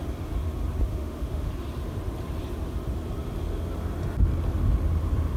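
Low, steady rumble of a vehicle moving along a street, heard from on board, with one sharp thump about four and a half seconds in.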